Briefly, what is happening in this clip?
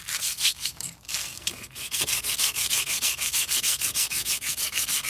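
Metal storm-door handle plate being hand-sanded with 400-grit sandpaper to strip rust and old paint: continuous scratchy rubbing strokes.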